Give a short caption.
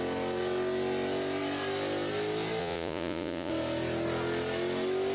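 Car engine held at high revs during a burnout, the wheels spinning over a steady hiss.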